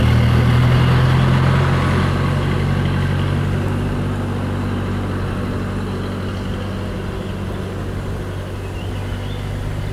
奇美村, Rueisuei Township - Birds singing
Traffic Sound, Birds singing
Zoom H2n MS+XY